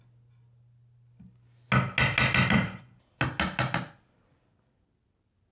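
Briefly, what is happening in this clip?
Bench chisel struck with a mallet, chopping out the waste along the baseline between dovetail tails in mahogany. Volleys of quick, sharp wooden knocks, a few strikes at a time.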